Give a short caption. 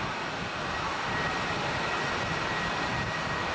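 Airbus A319 airliner's jet engines rumbling steadily as it touches down and rolls out on the runway.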